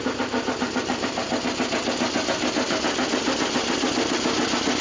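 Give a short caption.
Small steam beam engine running steadily on its test stand.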